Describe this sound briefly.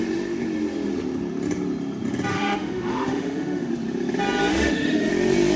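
Yamaha RX 100's two-stroke single-cylinder engine running and being revved up and down repeatedly, its note rising and falling with each blip of the throttle. Its carburettor and spark plug have just been cleaned to cure a persistent misfire, and its silencer still has the baffle mesh fitted.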